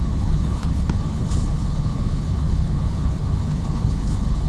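Steady low rumble of workshop background noise, with a few faint clicks about a second in as the car's rear seat back is handled and folded down.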